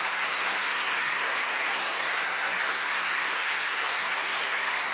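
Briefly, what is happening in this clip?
Audience applause, dense and steady.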